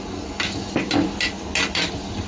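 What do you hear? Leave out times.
Minced garlic frying in oil in a round ridged grill pan.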